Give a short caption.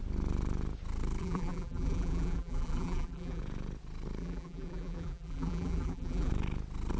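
A domestic cat purring close to the microphone: a steady low rumble that swells and dips in an even rhythm with each breath in and out.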